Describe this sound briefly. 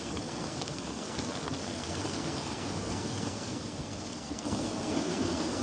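Squall: strong wind and rain.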